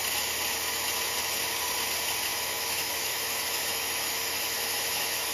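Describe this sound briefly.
Corded circular saw spinning up and cutting through a wooden sheet with a steady high whine.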